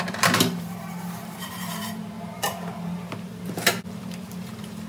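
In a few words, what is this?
dishes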